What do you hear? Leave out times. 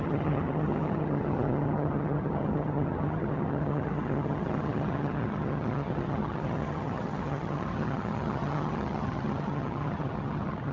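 Jet engine roar from airliners on the runway: an Airbus A330 rolling out after touchdown and a departing widebody jet at takeoff power.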